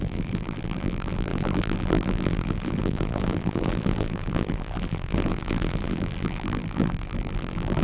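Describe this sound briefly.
Steady low wind rumble on the microphone of a mountain bike in motion, with frequent clicks and rattles from the bike over a rough stony trail.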